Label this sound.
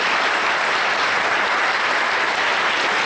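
applause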